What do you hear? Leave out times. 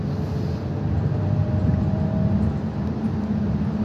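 Shuttle bus running, heard inside the cabin: steady engine and road rumble, with thin whines that slowly rise in pitch.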